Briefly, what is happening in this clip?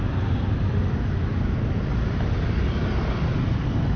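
Busy street ambience of steady motor traffic.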